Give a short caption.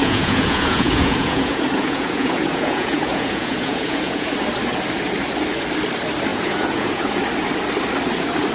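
Small waterfall cascading over rocks into a pool: a steady splashing rush of water.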